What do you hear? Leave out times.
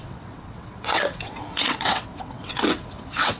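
Close-miked chewing and mouth sounds of a person eating.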